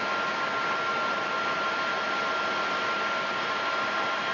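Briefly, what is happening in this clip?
Airliner jet turbines whining steadily at low power, a rushing hiss with a high steady whine on top.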